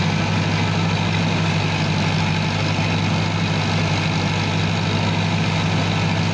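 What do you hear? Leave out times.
Tractor-powered rice thresher running steadily, its blower throwing chopped straw and chaff out of the spout: a constant low hum under a broad rushing noise.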